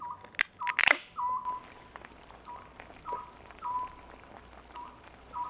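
Aluminium beer can opened by its pull tab: a small click, then the sharp crack and hiss of the seal breaking about a second in. Behind it, a short, falling, whistle-like call repeats steadily a little under twice a second.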